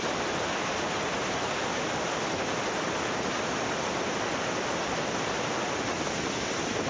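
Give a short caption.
Steady rush of wind buffeting the microphone of a camera on a moving motorcycle, an even roar with no change in level.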